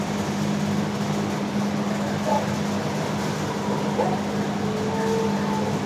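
Steady low mechanical hum in a kennel room, with a faint drawn-out dog howl about four and a half seconds in.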